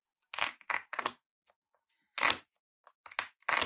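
The end of a metal ruler scraping and sawing at the wrapping of a small package to cut it open: about six short, irregular scrapes.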